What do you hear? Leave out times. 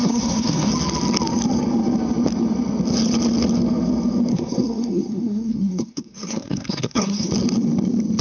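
A cargo bike rolling along the road: a steady hum.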